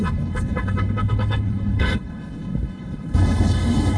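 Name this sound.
car horn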